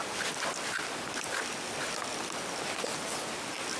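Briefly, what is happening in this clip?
Basset hound puppy gnawing a rawhide chew bone: irregular short clicks and crunches of teeth on the rawhide.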